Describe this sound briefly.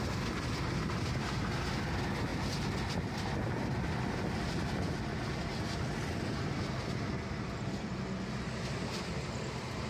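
Tata Nexon driving at highway speed, heard from inside the cabin: steady engine, tyre and wind noise.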